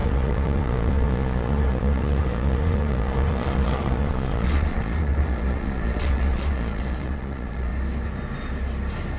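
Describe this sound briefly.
Steady low engine rumble of a small river ferry, heard from inside a motorhome's cab on its deck.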